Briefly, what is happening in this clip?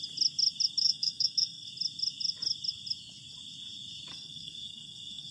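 Night insect chorus: a steady high-pitched drone.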